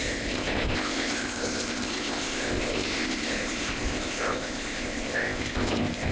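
Cube Stereo Hybrid e-mountain bike descending a dirt trail at speed: tyres rolling over dirt and rock with a steady rumble and rattle from the bike, and a few sharp knocks over bumps.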